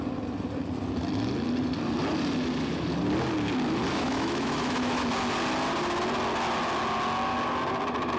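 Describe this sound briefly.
Several gasser drag cars' engines idling and blipping the throttle in the staging lanes.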